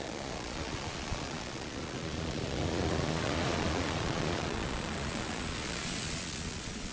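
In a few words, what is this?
ocean waves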